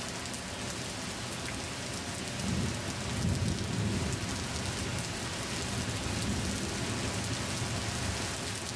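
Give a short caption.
Heavy thunderstorm rain falling steadily.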